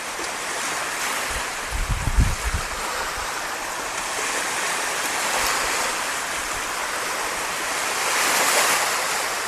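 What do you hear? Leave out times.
Gentle sea waves washing onto a sandy beach.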